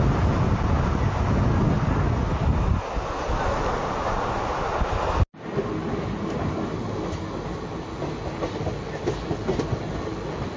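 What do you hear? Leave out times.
Black Diamond Superfast Express passenger coach running at speed on the rails, with a heavy low rumble and wheel clatter.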